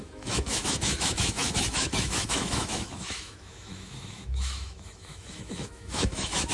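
A pug scratching rapidly at fabric couch cushions with its front paws, in two bouts of quick scratching strokes, several a second, with a short pause between them.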